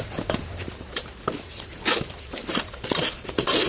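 Rubber inner tube being pulled by hand out of a motorcycle tyre on a spoked wheel, rubbing and scraping against the tyre and rim in a run of irregular short strokes, loudest about halfway through and near the end.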